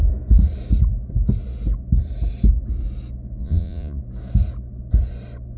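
Barn owl nestlings giving rasping, hissing begging calls, repeated about one and a half times a second, over dull knocks and scuffles as the owlets shift about on the wood-chip floor of the nest box.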